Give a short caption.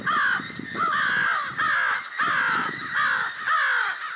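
A bird calling.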